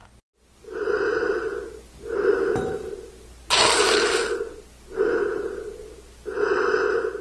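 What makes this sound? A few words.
breathing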